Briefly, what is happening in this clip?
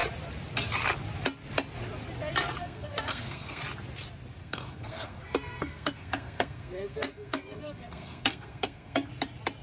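Metal spatula stirring and scraping food on a tawa (flat iron griddle) over a low steady rumble.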